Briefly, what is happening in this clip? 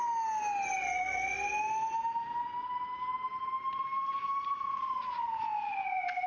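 Ambulance siren wailing.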